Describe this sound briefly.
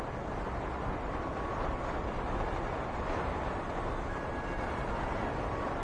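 Wind rushing over the rider's microphone and a motorcycle running at road speed.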